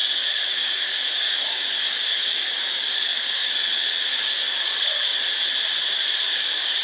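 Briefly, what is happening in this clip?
A steady high-pitched drone that stays unbroken and unchanged throughout.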